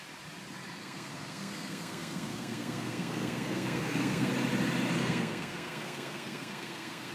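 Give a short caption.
Motor vehicles driving through standing floodwater: a steady hiss of tyres on the wet, flooded road with engine hum.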